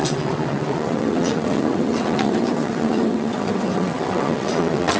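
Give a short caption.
Fishing trawler's engine and deck machinery running with a steady loud drone, with occasional sharp knocks and clanks from the deck gear.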